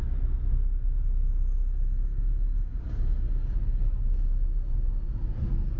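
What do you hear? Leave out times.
Steady low rumble of a double-decker city bus on the move, heard from on board: engine and road noise with no breaks.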